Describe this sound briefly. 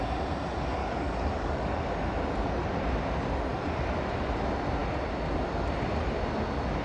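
Small electric motors and gear drives of 1/14-scale RC construction machines running steadily, with a continuous mechanical whir and clatter.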